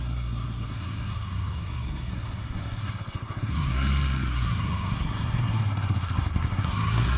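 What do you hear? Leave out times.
Motorcycle engine running hard on a rough, rocky track.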